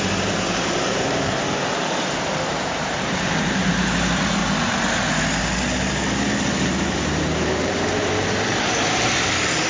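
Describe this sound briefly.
Engines of Mercedes-Benz Sprinter ambulances pulling out and driving past one after another.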